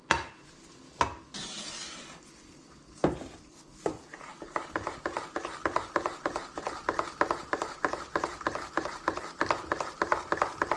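Pancake batter being whisked in a stainless steel bowl: quick, even clicks of the whisk against the metal, about four a second, starting about four and a half seconds in. Before that, a few separate knocks of metal kitchenware.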